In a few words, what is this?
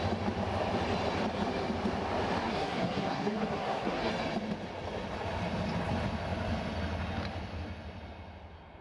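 diesel locomotive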